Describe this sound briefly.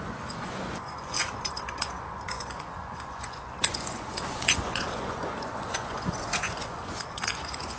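String lights being unhooked and taken down by hand: small bulbs and clips clink and rattle at irregular intervals, over a steady background hiss.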